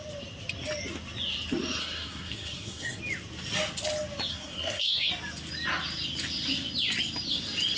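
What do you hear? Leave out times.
Several small birds chirping and calling in a garden chorus: many short, high notes and trills scattered throughout, with a few louder calls standing out.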